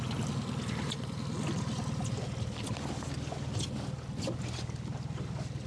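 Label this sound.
boat motor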